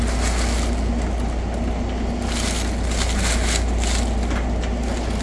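Rustling of a fabric cat play tunnel as a cat pushes and rolls about inside it, in irregular bursts that come mostly in the second half, over a steady low hum.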